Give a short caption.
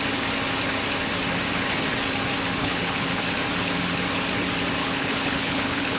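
Packaging-line machinery running past a hot melt glue valve: a steady mechanical hum and hiss with a low tone that pulses on and off irregularly.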